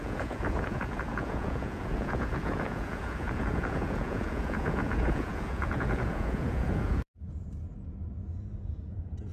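Wind buffeting the microphone over road noise from a moving car, loud and rough. It cuts off suddenly about seven seconds in, giving way to a quieter, steady low road rumble inside the car.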